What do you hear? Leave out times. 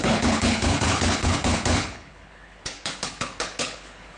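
Block of cheddar cheese grated on a stainless steel box grater on a wooden chopping board.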